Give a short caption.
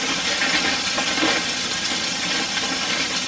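Frozen burger patties sizzling steadily in a cast iron skillet over low heat, with faint knocks and rustles of frozen packages being moved in a freezer drawer.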